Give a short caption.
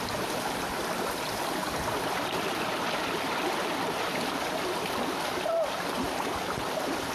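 Shallow rocky stream running steadily over stones.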